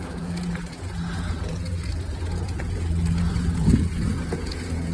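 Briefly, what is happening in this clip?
Bicycle rolling over a gravel trail: tyre crunch and rattle.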